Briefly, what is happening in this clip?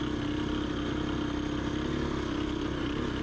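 Dirt bike engine running hard under throttle while climbing a steep, loose dirt hill, heard from on the bike.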